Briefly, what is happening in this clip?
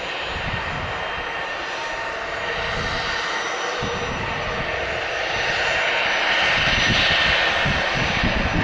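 Aircraft engines running at close range.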